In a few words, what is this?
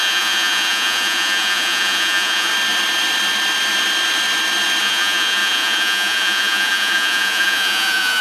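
gas turbine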